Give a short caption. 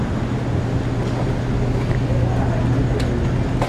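City street traffic noise with a steady low engine hum from a nearby vehicle, and faint voices in the background.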